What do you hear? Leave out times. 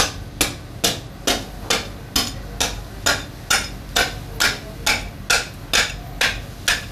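Cleaver chopping down the backbone of a hanging suckling lamb carcass to split it in half.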